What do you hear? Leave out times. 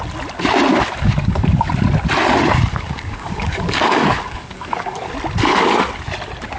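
Water being bailed out of a shallow ditch with a plastic bucket.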